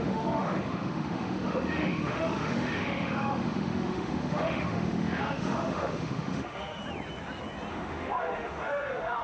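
Speedway sidecar engines running at the dirt track, with people's voices over them; the engine noise drops about six and a half seconds in.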